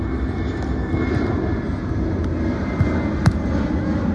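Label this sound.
airplane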